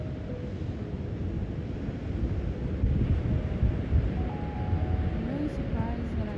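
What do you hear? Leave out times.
Ocean surf washing onto a beach, with wind buffeting the microphone in low gusts.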